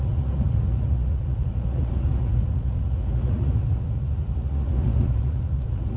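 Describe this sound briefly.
High-speed passenger boat underway, its engines running steadily, heard from inside the cabin as a constant low rumble with a faint steady hum above it.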